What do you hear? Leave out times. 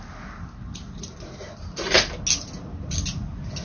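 A few light clicks and taps of small metal costume jewelry being handled and set down on a wooden tabletop, scattered irregularly over a quiet background.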